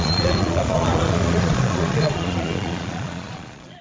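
Street background noise: indistinct chatter of a group of people mixed with passing traffic, fading out over the last second.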